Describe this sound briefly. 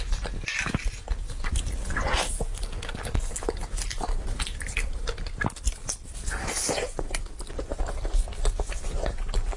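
Close-miked biting and chewing of soft snow-skin mochi, with many small mouth clicks and smacks.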